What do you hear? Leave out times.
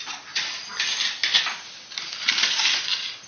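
Firewood sticks knocking against each other and against an iron trivet as a fire is laid in an open floor hearth: a long run of irregular wooden knocks and metal clinks.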